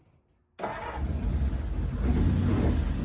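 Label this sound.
car engine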